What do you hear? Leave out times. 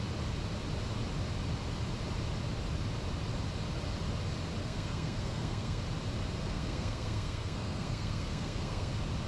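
Steady in-flight cockpit noise on an Airbus A320 flight deck: an even, mostly low-pitched hum that does not change.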